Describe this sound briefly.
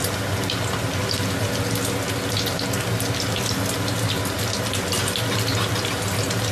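Cornflake-crumbed tiger prawns deep-frying in hot oil in a kadai.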